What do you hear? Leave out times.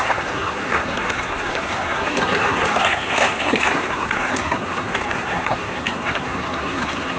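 Steady rushing, splashing water noise from kayak paddles and hulls on the course, dotted with short crackles.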